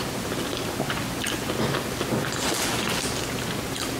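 A person chewing a mouthful of shrimp, faint and wet, with a few small crunches.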